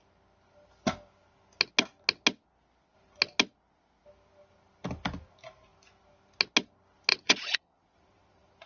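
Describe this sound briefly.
Computer mouse and keyboard clicks during CAD work, irregularly spaced and often in quick pairs, with a faint steady hum underneath.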